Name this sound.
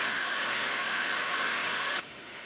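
tyre inflation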